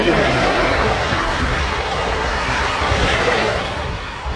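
Small surf breaking and washing up onto a sandy shore, with wind buffeting the microphone. The wash swells to its loudest about three seconds in, then eases.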